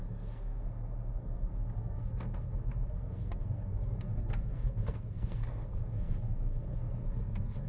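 Saab 9-5 NG heard from inside its cabin pulling away slowly and gathering speed: a steady low engine and road rumble, with a few scattered light ticks.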